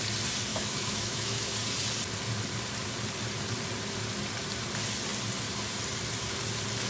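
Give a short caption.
Sliced meat and vegetables sizzling as they stir-fry in hot oil in a nonstick wok.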